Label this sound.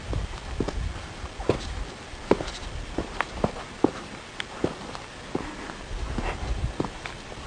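footsteps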